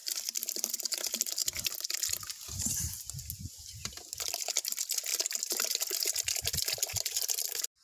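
Wet, soaked coarse-ground pearl millet sliding from an aluminium vessel into a large pot of steaming water, a gushing, crackly hiss with a few dull thuds. It cuts off abruptly shortly before the end.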